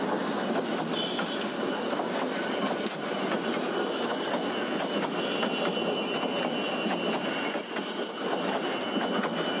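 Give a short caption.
Bangladesh Railway passenger train passing at speed close by: a steady loud noise of coaches and wheels running over the rails, with a thin steady high whine over it.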